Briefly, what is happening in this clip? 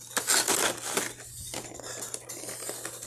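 Plastic packaging being handled: a clear plastic tray and cellophane wrap crinkling and rustling in short bursts, with a few sharp clicks.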